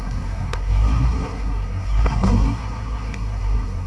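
Argo 8x8 amphibious ATV's engine running with a steady low drone as it drives. Two sharp knocks break through, the louder one about two and a half seconds in.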